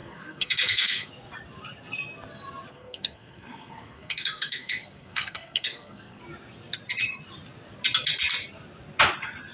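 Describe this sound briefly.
Eurasian tree sparrow giving bursts of rapid, tightly spaced chirps, the 'tembakan rapet' chirp series, in about five bursts separated by short pauses.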